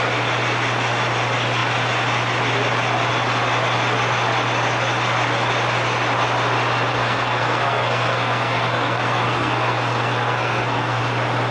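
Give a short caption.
O-scale model train running along the layout's track: a steady rolling noise with no distinct rail clicks, over a constant low hum.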